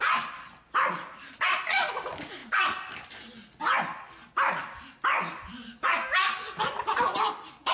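A small shaggy dog barking over and over at a squirrel on the other side of a glass door: a steady string of about a dozen sharp, high barks, each less than a second apart.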